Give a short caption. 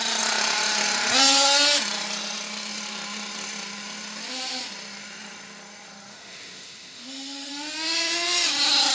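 The 4.6 cc nitro engine of an HPI Trophy Truggy RC car, a Savage XL 4.6 swapped in, is running as the truggy is driven. It revs up again and again in rising, buzzing whines, each dropping back between bursts.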